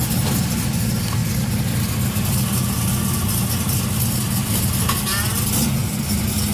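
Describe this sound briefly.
Holden Torana's engine heard from inside the cabin as the car drives off and accelerates. The engine note is steady.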